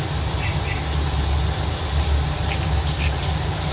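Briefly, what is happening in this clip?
A steady low hum with a few faint, brief clinks of a utensil on cookware.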